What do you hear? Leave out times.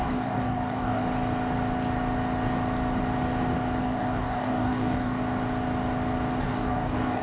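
Inside a moving electric train's passenger car: a steady running rumble with a constant-pitched motor hum, the train cruising at an even speed.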